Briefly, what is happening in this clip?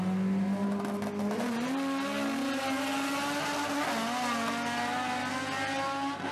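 Hatchback drag car's engine running hard at high revs with tyre squeal as it launches off the line, its pitch stepping up and holding.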